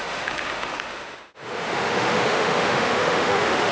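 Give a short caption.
Rushing river water running over rocks, in a string of separate recordings joined by brief fades. Three stretches of loud steady rushing alternate with quieter stretches of softer water noise that carry scattered light ticks.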